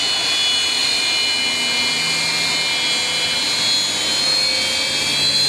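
Twin Progress D-436TP turbofan engines of a Beriev Be-200 amphibious aircraft on a low pass: steady jet noise with high whining tones that slowly fall in pitch as the plane goes by.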